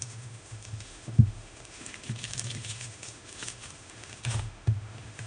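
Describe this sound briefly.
Slime loaded with glitter, sequins, pearl beads and clay being squished and folded by hand: irregular wet squelches with many sharp clicks and pops.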